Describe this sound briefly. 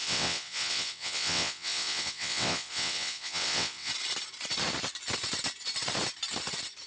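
Sugarcane stalk being scraped through a homemade post-mounted scraper.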